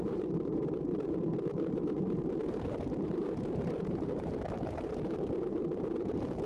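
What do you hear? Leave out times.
Steady wind rush on the microphone of a bicycle-mounted camera while riding at speed, a constant even roar with no breaks.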